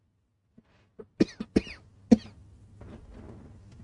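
A person coughing into the microphone: a quick run of short coughs starting about a second in, the last one the loudest, followed by a faint steady hum.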